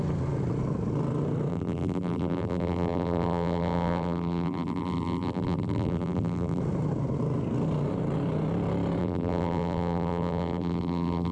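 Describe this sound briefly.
Racing lawnmower's engine running hard, heard from onboard.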